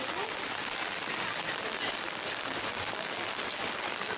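Steady rain falling on a wet street: an even hiss with a dense patter of drops.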